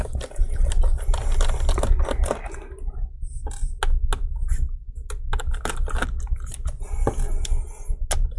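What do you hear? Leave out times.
Small Phillips screwdriver backing out the screws that hold a laptop battery: a steady run of quick, light clicks and scratches with short pauses between them.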